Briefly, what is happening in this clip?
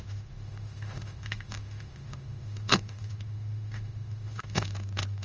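Handling noise as the camera is moved and set down low in the truck's cab.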